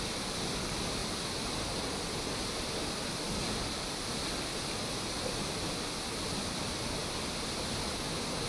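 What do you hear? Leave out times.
Steady rushing of a tall waterfall falling into its plunge pool, an even wash of water noise with no breaks.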